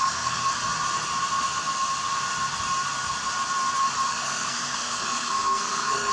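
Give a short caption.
Small handheld electric hair dryer running steadily, a constant rush of blown air with a steady whine, held over damp fur.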